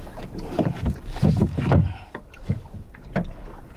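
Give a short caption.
Water slapping and sloshing against the hull of a small open boat.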